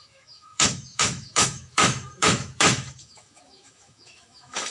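A tool striking bamboo in hut building: six sharp knocks in quick succession, about two and a half a second, then a single knock near the end.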